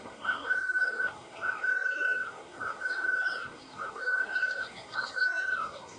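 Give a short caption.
Golden-headed quetzal singing.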